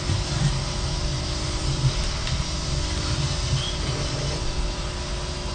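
Coredy R750 robot vacuum running, a steady whir of its suction fan and brushes as it drives back to its charging dock.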